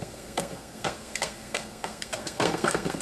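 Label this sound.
utensil clatter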